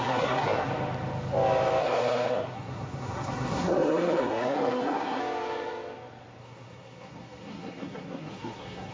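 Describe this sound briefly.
BNSF ES44C4 locomotive with a Nathan K5HLL five-chime air horn blowing four blasts, long, long, short, long: the grade-crossing signal. The last blast drops in pitch as the locomotive passes.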